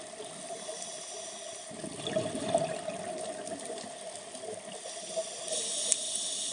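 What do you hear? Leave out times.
Underwater recording of a scuba diver breathing through a regulator.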